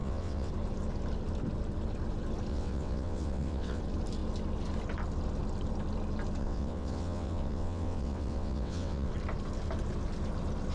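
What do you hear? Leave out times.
A fishing boat's engine running with a steady low hum.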